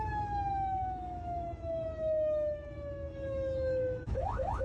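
Fire truck siren winding slowly down in pitch in a long falling wail. About four seconds in it switches abruptly to a fast yelp of quick rising whoops, about four a second. A steady low rumble runs underneath.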